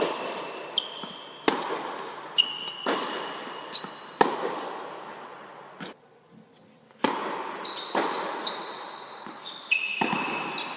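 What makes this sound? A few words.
tennis ball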